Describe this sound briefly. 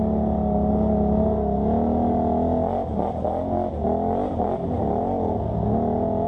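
ATV engine running under throttle on a dirt and mud trail, its pitch rising and falling as the rider speeds up and slows down.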